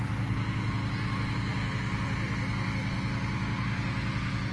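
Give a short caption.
An engine running steadily at a constant speed, a loud even drone with a fine regular pulse.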